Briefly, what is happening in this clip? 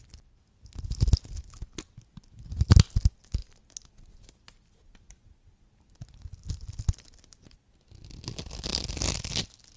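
A flat blade cutting through a grid-scored bar of soap, the small cubes and thin slices snapping off with crisp crackles. The cutting comes in repeated strokes with short pauses between.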